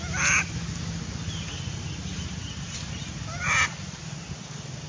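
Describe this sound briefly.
Young long-tailed macaques calling.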